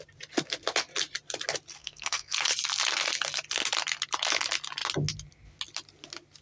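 Thin clear plastic wrapping crinkling as it is handled and pulled off a wristwatch. Scattered crackles thicken into a dense run in the middle, then thin out to a few near the end.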